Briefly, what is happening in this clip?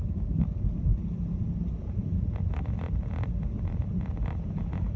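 Car driving slowly on a snow-covered road, heard from inside the cabin: a steady low rumble of the engine and tyres.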